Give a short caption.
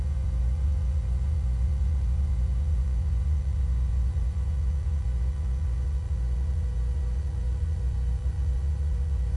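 A steady, unchanging low hum with a few faint steady tones above it.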